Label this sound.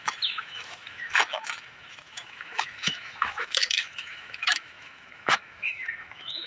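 sticks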